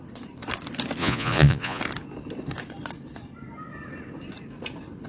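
Crinkling of the clear plastic wrappers and trays of packaged mooncakes being handled, busiest in the first half, with a soft thump partway through; it is quieter later on.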